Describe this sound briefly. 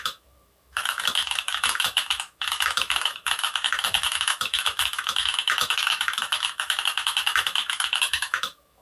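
Fast continuous typing on a mechanical keyboard with an aluminium plate, fitted with stock, unlubed 43 Studio Opblack switches.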